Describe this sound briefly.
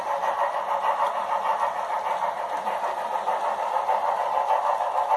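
Sound decoder of the HO scale CP 2816 Hudson steam locomotive model playing steady, rapid steam-running sounds through its small speaker, mixed with model wheels rolling on the track.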